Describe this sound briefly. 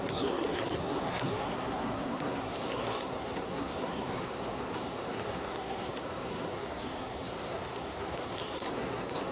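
Outdoor night ambience in a grassy field: a steady hiss with scattered sharp clicks and a few short, high chirps.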